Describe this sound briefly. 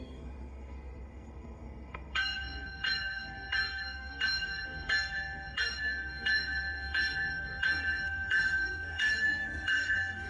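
A push-pull commuter train passes, cab car first.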